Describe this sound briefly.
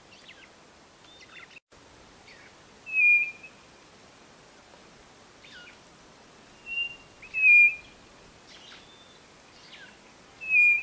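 White-bellied nothura (codorna-do-nordeste) calling.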